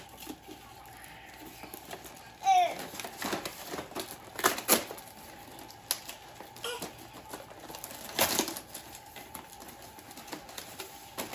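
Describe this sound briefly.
Cardboard and plastic toy packaging being handled and pulled apart by hand: irregular clicks and rattles, a few of them sharper, at scattered moments.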